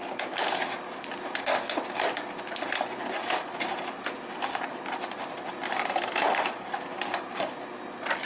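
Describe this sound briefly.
Clear plastic packaging crinkling and clicking, with the foam insert rubbing, as a model airliner is unpacked by hand.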